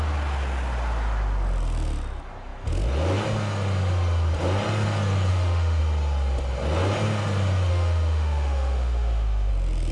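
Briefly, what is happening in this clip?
Exhaust of a Toyota GR Yaris's turbocharged 1.6-litre three-cylinder engine, free-revved while stationary. There are three runs of quick rev blips, and each run falls back to idle.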